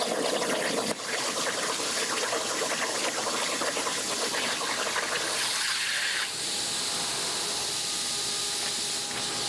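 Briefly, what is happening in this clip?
Plasma torch on a Torchmate 4800 CNC plasma table cutting a straight line through 11 gauge mild steel at about 150 inches per minute: a loud, steady rushing hiss.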